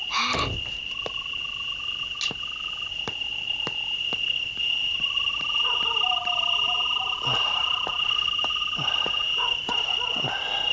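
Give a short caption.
Night ambience of crickets: a steady high chirping throughout.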